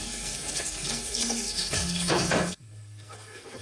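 Diced onions sizzling and crackling as they hit hot bleached palm oil in a pot. The sizzle cuts off suddenly about three seconds in, leaving a faint low hum.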